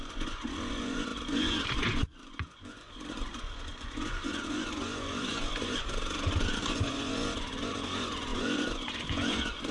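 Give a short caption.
Enduro dirt bike engine revving up and down as it is ridden.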